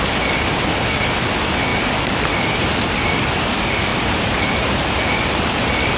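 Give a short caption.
Steady rain falling.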